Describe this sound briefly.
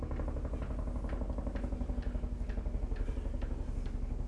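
An engine running steadily at idle, its low beat pulsing rapidly and evenly.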